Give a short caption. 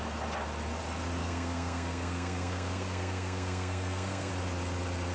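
Vehicle engines running while a van is driven up a car-carrier trailer's ramp, the engine note rising and falling in long stretches as it climbs.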